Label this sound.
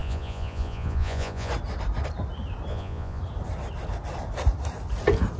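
crayon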